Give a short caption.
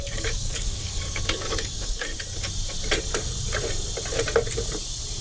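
Small metal parts clicking and clinking as a carburetor and its throttle linkage are handled and fitted onto a small engine, in scattered short clicks over a steady low rumble.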